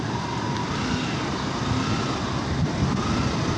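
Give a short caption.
Steady road traffic noise, with a faint wavering whine above it.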